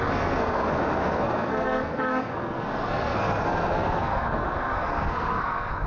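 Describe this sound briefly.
Heavy trucks passing on a highway, with engine drone and tyre noise swelling and fading.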